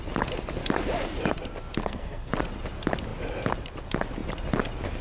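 Footsteps of a person walking on a paved road, a steady pace of about two steps a second.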